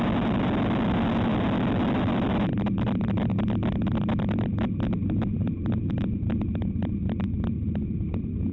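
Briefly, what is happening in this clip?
Dirt-track modified race car's V8 engine heard close up from the car, running loud and steady.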